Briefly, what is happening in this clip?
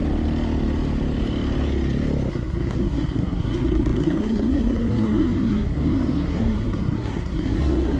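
Dirt bike engine running loud at close range, its pitch rising and falling with the throttle as the bike is ridden.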